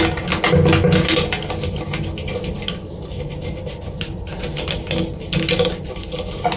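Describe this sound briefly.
Toothbrush bristles scrubbing a chrome sink drain and its pop-up stopper: rapid, scratchy back-and-forth strokes in several spells.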